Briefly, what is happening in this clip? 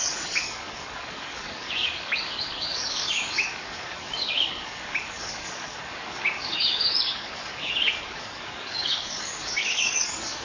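Songbirds chirping from the shoreline woods.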